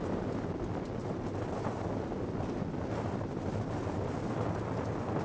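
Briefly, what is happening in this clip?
Wind buffeting the microphone, over the steady noise of an iceboat's runners sliding over rough ice at speed.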